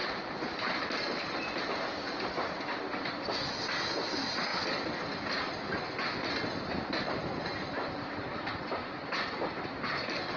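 Railway passenger coaches rolling past, their wheels clicking over the rail joints at an uneven pace of about one or two clicks a second, over a steady running noise.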